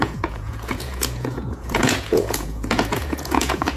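Plastic packaging of dog chews being handled, giving scattered short clicks and crinkles.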